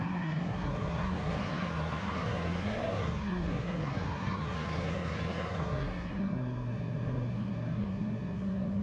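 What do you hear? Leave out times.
Engine of a lifted, Chevrolet Corvair Lakewood-bodied off-road recovery rig revving under load as it tows a stuck pickup through soft sand on a recovery rope.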